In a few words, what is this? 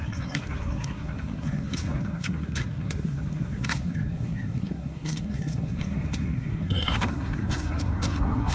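mud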